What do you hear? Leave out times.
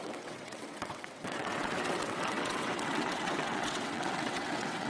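Hard plastic wheels of a child's battery-powered ride-on toy rolling over pavement.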